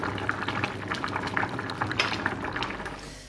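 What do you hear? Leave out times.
Kimchi jjigae boiling in a stainless steel pot, a dense crackle of bubbles popping.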